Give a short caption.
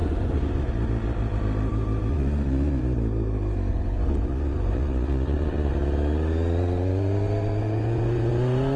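Kawasaki ZZR600 inline-four motorcycle engine running as the bike pulls away.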